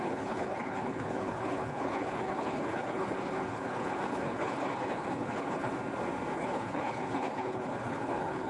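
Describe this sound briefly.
Running noise of a 413 series electric train cruising at a steady speed: a steady whine of even pitch from the running gear over the rumble of the wheels on the rails, with some clatter over rail joints.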